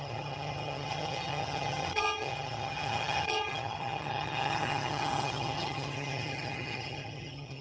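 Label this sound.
freight train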